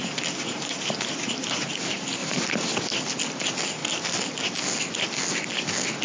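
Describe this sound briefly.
Kitten grooming close to the microphone: a rapid run of small wet tongue clicks and rasps as it licks its paw and washes its face.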